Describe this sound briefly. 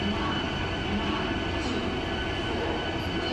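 Vande Bharat Express electric trainset rolling in along the platform as it arrives, a loud steady rumble of wheels on rails with a steady high squeal over it.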